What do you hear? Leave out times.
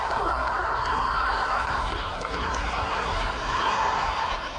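Basketball dribbled on a hardwood gym floor, with players' voices calling out across the court.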